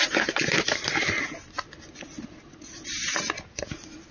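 Paper rustling and crackling as a small paper envelope is handled, with a dense run of crinkly clicks in the first second or so and a softer rustle about three seconds in.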